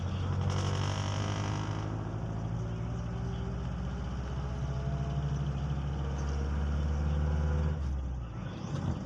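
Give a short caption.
Jeepney engine running with a steady low note as it drives along the road.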